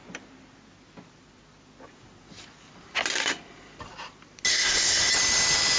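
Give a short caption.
A hand file shaping a small metal part spinning in a drill press chuck, making high, hissing scraping with a steady squealing tone. It comes in four long stretches with near-quiet gaps between.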